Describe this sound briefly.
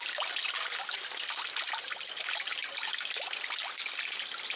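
Water trickling and splashing steadily at the surface of a garden fish pond.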